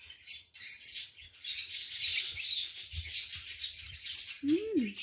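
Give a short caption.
Many birds chirping and twittering without pause, a dense high-pitched chatter.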